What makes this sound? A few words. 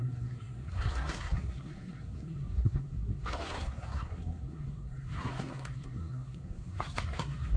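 water splash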